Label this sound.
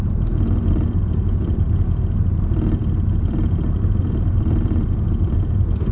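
boat engine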